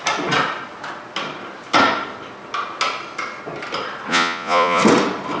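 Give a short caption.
Irregular metal clanks and knocks, some with a short ringing tail, as a welded steel-tube airplane fuselage is worked down into the slot of its rotisserie mount.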